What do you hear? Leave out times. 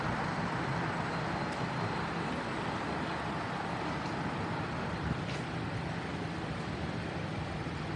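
Steady city-street road traffic.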